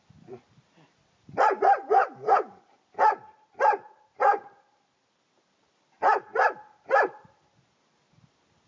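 German Shepherd barking loudly: a quick run of four barks about one and a half seconds in, three more a little more spaced out, then after a pause of nearly two seconds a final group of three.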